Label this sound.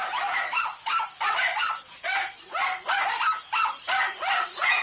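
dog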